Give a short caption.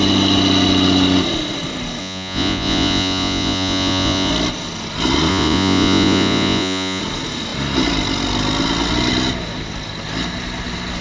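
John Deere 4455 tractor's six-cylinder diesel engine working hard as the mud-stuck tractor tries to free itself.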